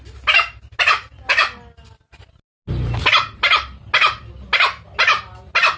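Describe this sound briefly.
Recorded green junglefowl calls used as a hunting lure to draw in males.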